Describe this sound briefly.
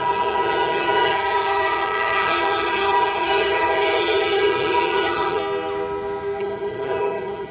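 Diesel locomotive air horn sounding a multi-note chord in long blasts.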